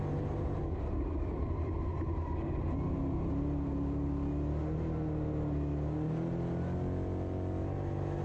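Dirt modified's V8 engine, heard from inside the cockpit while racing on a dirt oval. The engine note falls and climbs twice as the throttle is eased and reapplied, feathered to find grip on a slick, loose track.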